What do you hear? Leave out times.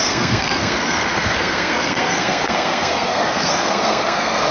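Shallow creek water running over a pebble and rock bed, a steady babble.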